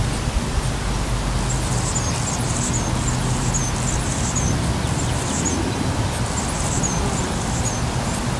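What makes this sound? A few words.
chirping animal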